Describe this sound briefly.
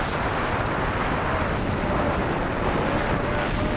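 Loud, steady wind rushing over the microphone of a rider speeding down a long zip line, with a few faint wavering tones rising and falling above it.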